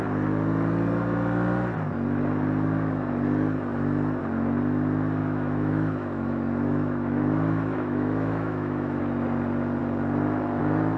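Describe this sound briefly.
ATV engine running under steady throttle while riding through snow.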